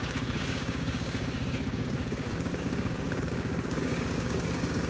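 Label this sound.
lawn mower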